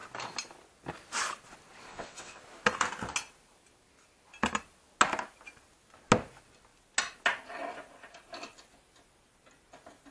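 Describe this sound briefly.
Hand tools and steel parts clinking and knocking irregularly, single strikes and short clusters with pauses between, as parts are bolted onto a moped.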